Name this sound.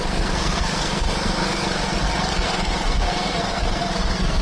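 motorbike, cows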